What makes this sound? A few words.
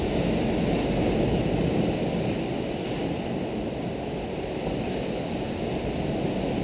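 wind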